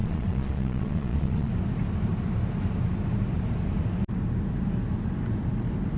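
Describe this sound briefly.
Steady cabin noise of a Boeing 787-9 airliner in flight: a low rumble of engines and airflow.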